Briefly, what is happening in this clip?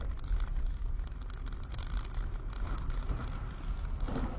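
Car driving on a wet street, recorded by a dashboard camera inside the cabin.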